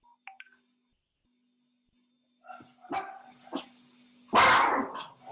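A dog barking several times, with the loudest bark about halfway through, over a faint steady hum.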